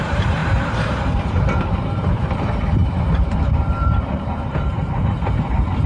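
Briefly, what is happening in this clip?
Electric trolley car rolling along the tracks, a low rumble with scattered clicks from the wheels on the rails.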